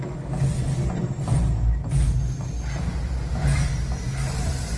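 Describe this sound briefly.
Mirage volcano show's gas flame jets firing: several bursts of rushing fire noise over a continuous deep rumble.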